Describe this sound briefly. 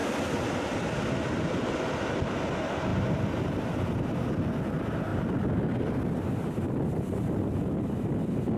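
Emirates Airbus A380-861's four Engine Alliance GP7200 turbofans passing low overhead on landing approach.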